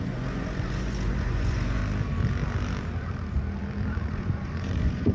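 A motor vehicle running while moving, a steady low rumble with a noisy hiss over it.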